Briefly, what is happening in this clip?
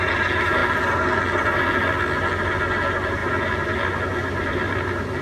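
Roulette betting terminal playing its wheel-spin sound: the ball whirring round the rim of the spinning wheel. It starts suddenly and slowly fades as the spin runs down.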